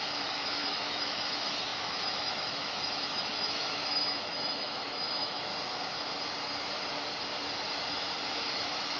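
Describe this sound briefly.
Four jet engines of a Boeing 747-400 freighter running at taxi power as it taxis.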